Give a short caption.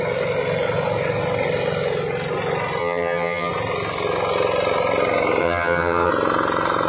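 Tractor engine running with an 80 cm heavy-duty mower cutting grass. The note holds steady.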